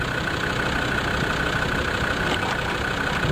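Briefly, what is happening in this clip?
Land Rover Defender's engine idling steadily, with low rumbles and bumps from wind and handling on the microphone.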